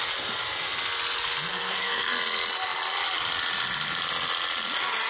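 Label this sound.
sheep shears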